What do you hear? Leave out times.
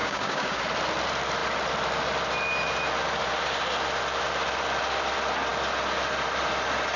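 Old diesel excavator and truck engines running steadily, with scattered metallic clanks and knocks as a Weserhütte Pionier cable shovel works its bucket and dumps a load into a tipper truck.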